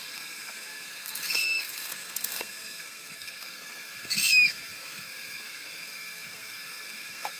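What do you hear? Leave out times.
Scattered knocks and clicks of metal parts being handled and set down on a wooden workbench.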